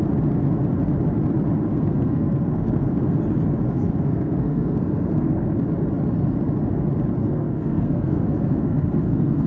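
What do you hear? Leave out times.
Steady cabin noise of a Boeing 737-8 MAX in flight, heard from inside the economy cabin: a deep, even rumble of its CFM LEAP-1B turbofans mixed with airflow.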